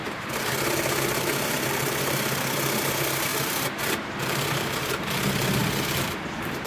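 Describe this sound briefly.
Hand sanding of a broken racket frame clamped to a bench: rough, repeated rubbing strokes of abrasive on the frame, coming and going with short pauses.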